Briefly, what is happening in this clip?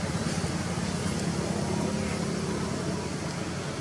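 Steady low hum over constant background noise, with no distinct events.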